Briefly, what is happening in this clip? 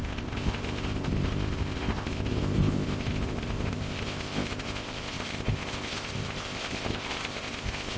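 A low, steady rumble.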